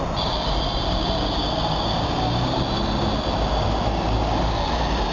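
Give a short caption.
City street traffic: cars and a bus passing, with engine rumble and tyre noise.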